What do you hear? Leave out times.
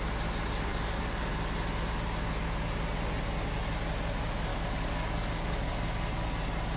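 Mack AMI 335 diesel engine idling steadily.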